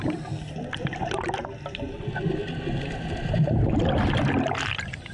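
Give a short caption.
Scuba diver breathing underwater.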